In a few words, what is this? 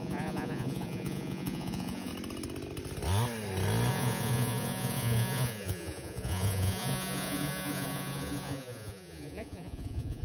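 chainsaw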